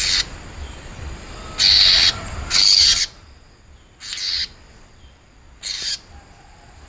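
Prinia (prenjak) held in the hand giving harsh, raspy distress calls: five short calls, the loudest about two and a half seconds in.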